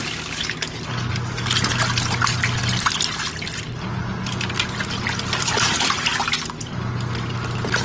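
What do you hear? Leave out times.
Nictemaw portable top-load washing machine agitating a load in water.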